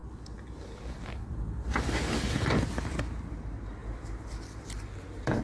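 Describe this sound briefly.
Hand tools and metal parts being handled: scattered clicks, knocks and scrapes.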